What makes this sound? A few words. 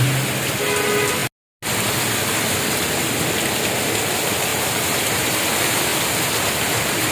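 rain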